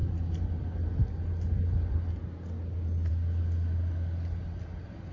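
Wind buffeting a phone's microphone outdoors, a low uneven rumble that swells and eases, with a few faint footstep clicks on stone paving.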